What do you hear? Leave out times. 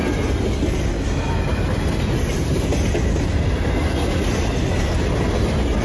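Norfolk Southern freight train's loaded waste-container cars rolling past close by: a steady heavy rumble of steel wheels on rail with clickety-clack over the rail joints.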